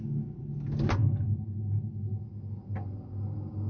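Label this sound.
refrigerator door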